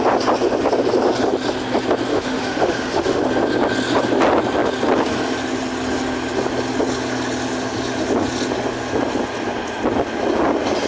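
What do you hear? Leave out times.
Rumble and rattle of a moving passenger train heard from inside the carriage: wheels running on the rails with a steady stream of clicks and clatter.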